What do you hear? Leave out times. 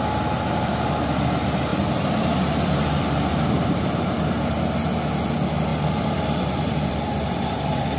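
Tracked combine harvester with a 76 hp Ashok Leyland engine, running steadily as it harvests, with a continuous machine drone.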